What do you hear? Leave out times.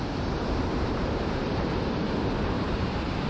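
Steady rush of ocean surf breaking on a sandy beach, with wind buffeting the microphone.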